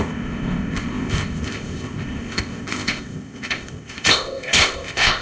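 A mountain-bike rear wheel's ratchet freehub body being turned by hand: faint ticking, then three sharp clicks near the end. The freehub is broken; its spring-loaded ratchets no longer press together properly.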